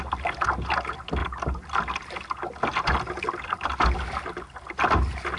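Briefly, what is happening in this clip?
Water rushing and splashing along a sailboat's hull as it sails, in constant uneven surges, with wind buffeting the microphone as a low rumble.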